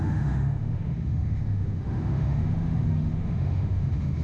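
Semi truck's diesel engine running loud inside the cab with the engine brake on, slowing the loaded truck; the engine sound dips briefly about two seconds in and then picks up again.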